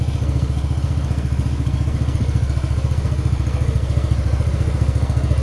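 Yamaha NMAX 155 scooter's single-cylinder four-stroke engine idling steadily with an even pulse. It is running again after its weak, oil-wet spark plug was replaced.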